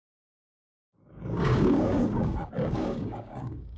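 The MGM logo's lion roar: a recorded lion roaring, beginning about a second in after silence. It comes in two long roars with a brief break between them, and is quieter near the end.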